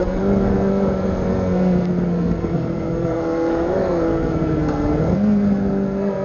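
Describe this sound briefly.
Kawasaki H2 motorcycle engine running hard inside a road tunnel.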